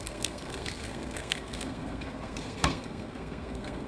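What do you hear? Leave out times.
Crispy fried chicken crust crackling as a piece is pulled apart by hand.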